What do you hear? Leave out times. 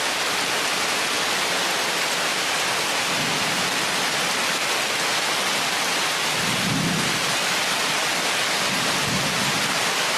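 Steady heavy rain falling in a forest, an even hiss of drops.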